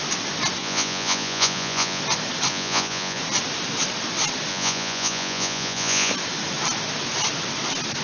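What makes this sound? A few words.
pen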